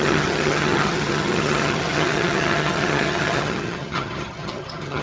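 Vitamix blender running at high speed, pureeing a thick tomato and cashew sauce, a steady whirring hum that winds down about four seconds in as it is switched off.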